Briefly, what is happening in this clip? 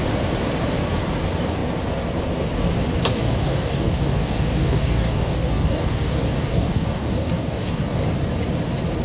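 Steady cab noise of a semi truck driving at highway speed: engine drone and tyre and road noise, strongest in the low end.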